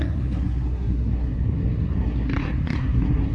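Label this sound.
ATV engine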